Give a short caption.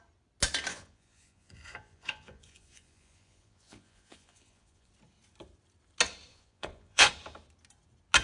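Irregular sharp metal strokes and knocks from hand work on a steel shovel socket held in a vise.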